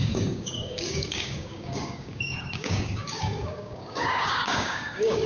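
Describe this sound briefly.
Badminton rackets striking a shuttlecock, sharp pops at irregular intervals, with thuds of footfalls and voices of players in the hall.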